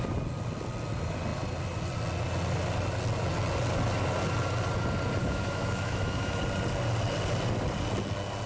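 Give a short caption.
Small turbine helicopter running on the ground: a steady rotor beat under a high turbine whine that slowly rises in pitch.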